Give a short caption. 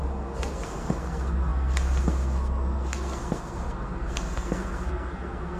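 Eerie ambient drone.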